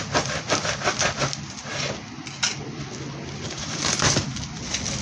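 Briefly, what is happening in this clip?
Plastic bubble wrap crinkling and crackling as it is handled and unwrapped by hand, in quick irregular runs of sharp crackles.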